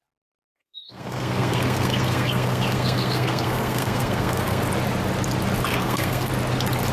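Water poured from a steel cup trickling and splashing over hands being washed, starting about half a second in after dead silence, over a steady low hum, with a few faint bird chirps.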